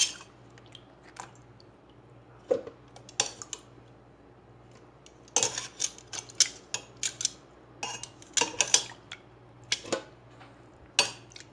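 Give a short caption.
Irregular clinks and knocks of a kitchen utensil against a glass bowl and a plastic blender jar, as boiled pineapple peels and core are scooped out and dropped into the jar.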